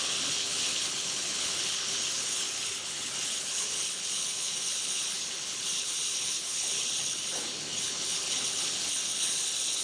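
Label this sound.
grinding disc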